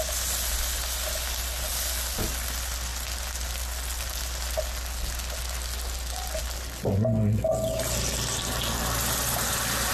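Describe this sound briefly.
Butter sizzling in a hot cast-iron skillet as bread slices fry in it: a steady hiss with small scattered pops.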